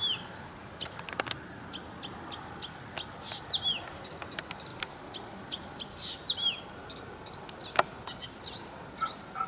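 Small songbirds chirping: quick high chirps, with a downward-slurred call repeating every few seconds. A few sharp clicks sound about one and a half seconds in, and one louder click about eight seconds in.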